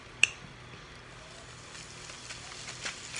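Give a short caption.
Eating boiled crawfish close to the microphone.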